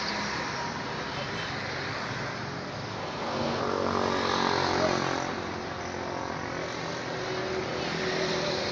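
Street noise with a motor vehicle's engine passing close, swelling and fading, loudest about five seconds in, over background voices.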